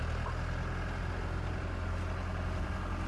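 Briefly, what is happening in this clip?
Caterpillar skid steer's diesel engine running steadily while it carries a loaded pallet on its forks.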